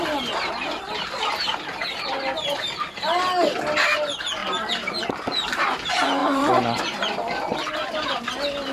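Many caged chickens clucking and calling over one another, with a steady chorus of overlapping short calls as they are being fed.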